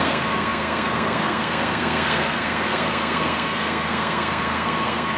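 Steady rushing hiss of a fire hose spraying water onto a burning car and raising steam, over the steady drone of the fire engine's pump engine.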